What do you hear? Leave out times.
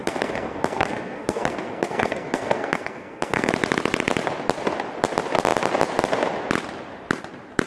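Argento Hermes 20 mm compound firework battery firing at full power.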